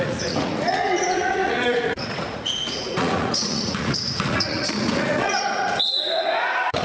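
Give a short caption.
Basketball game in a gymnasium: the ball bouncing on the court floor among players' voices, echoing in the large hall.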